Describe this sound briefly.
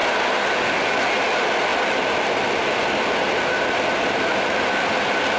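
ČD class 460 electric multiple unit running at speed, heard from on board: a loud, steady rush of running noise with a faint high whine held throughout.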